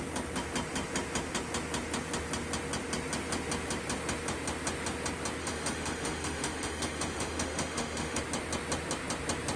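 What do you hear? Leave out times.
JCB tracked excavator's hydraulic rock breaker hammering on quarry stone.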